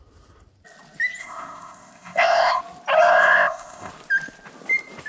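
Beagles baying as they run a rabbit's track: two long, loud bays near the middle, with shorter, higher yelps before and after.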